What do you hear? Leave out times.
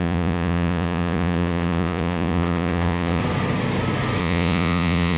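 Liebherr hydraulic mining excavator running steadily as its bucket digs into the face, a constant deep engine and hydraulic hum.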